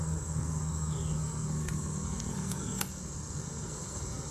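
Steady high-pitched insect drone with a short falling chirp repeating every second and a half to two seconds. About three seconds in comes a single sharp click: a revolver's hammer dropping on a dry-fire double-action trigger pull.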